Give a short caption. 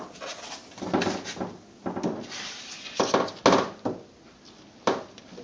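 Irregular knocks, clinks and rubbing from work in an enamel steel tray: a roller is pressed over the tissue and magnets are set down on the tray.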